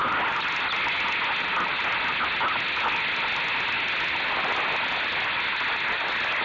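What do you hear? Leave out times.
Steady rushing noise of wind and water around a Solo sailing dinghy under way, picked up by a small onboard camera's microphone.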